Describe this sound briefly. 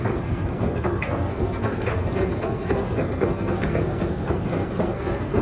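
New York City subway train running through the station: a loud, steady rumble with irregular rattling of the wheels on the track.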